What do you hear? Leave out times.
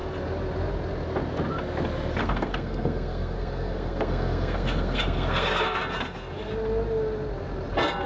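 Komatsu HB215LC hybrid excavator running, its engine and hydraulics making a steady low hum with a whine that wavers in pitch as the boom and grab move. Repeated clanks and knocks come from the grab attachment working among the rocks.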